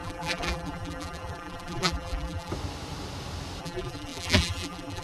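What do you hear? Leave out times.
Scattered light clicks and knocks of parts and tools being handled during an intercooler install.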